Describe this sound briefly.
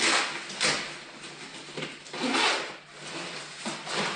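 Motorcycle jacket being handled and turned over.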